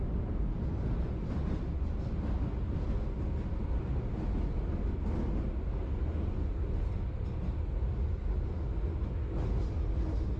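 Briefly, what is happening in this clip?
Subway train running through a tunnel, heard from inside the passenger car: a steady low rumble of wheels and running gear.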